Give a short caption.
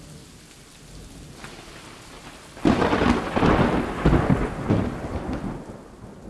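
Thunder rumbling over steady rain.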